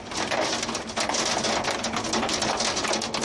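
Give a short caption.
Hail coming down hard: a dense, irregular patter of sharp hailstone hits.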